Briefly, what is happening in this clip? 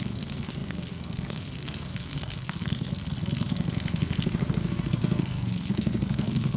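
Steady hiss of rain and running water on a wet street.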